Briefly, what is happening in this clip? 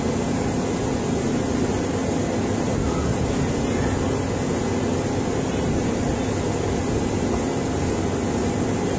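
Wheel loader's diesel engine running steadily with a constant low hum.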